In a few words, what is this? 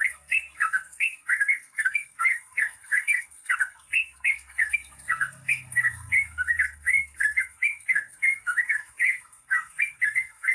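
bulbul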